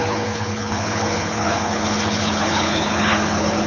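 A steady low engine-like drone that holds one pitch throughout, with faint voices underneath.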